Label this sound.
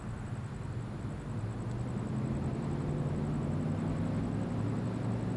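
motor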